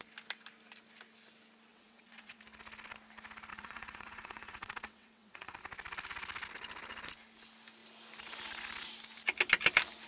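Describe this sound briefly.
Drill press spinning a wire wheel with a small steel part held against it.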